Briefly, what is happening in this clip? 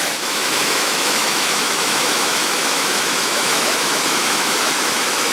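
Waterfall pouring over rock into a pool: a steady, loud rush of falling water, dipping briefly a few times.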